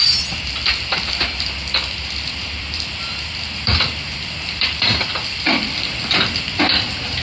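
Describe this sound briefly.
Steady hiss of steam from a standing Ol49 steam locomotive, with about a dozen irregular sharp clanks and scrapes of coaling work on the tender.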